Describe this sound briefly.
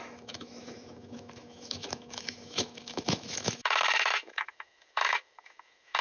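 Several short bursts of rapid mechanical clicking from a small tool or mechanism.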